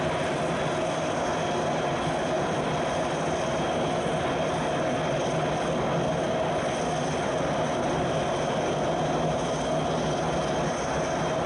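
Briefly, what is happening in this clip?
Dornier Do 328's two Pratt & Whitney Canada PW119 turboprop engines idling on the ground with propellers turning: a loud, steady turbine whine over propeller noise, unchanging throughout.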